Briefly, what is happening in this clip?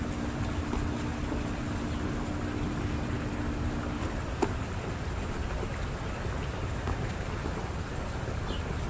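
Sneakers landing in repeated box jumps onto a stone planter ledge and back down onto stone steps: a few sharp, short knocks at irregular intervals.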